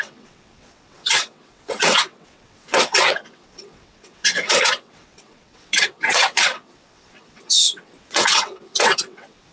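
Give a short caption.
Chef's knife chopping pink oyster mushrooms on a plastic cutting board: short sharp knocks in ones and twos, irregularly spaced.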